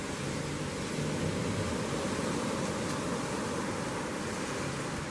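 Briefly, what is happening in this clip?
Ocean surf breaking steadily, with wind buffeting the microphone.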